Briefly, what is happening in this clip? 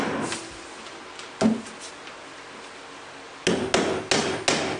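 Hammer driving small white nails through thin aluminum coil stock into a wooden board.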